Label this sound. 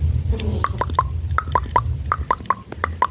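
parrot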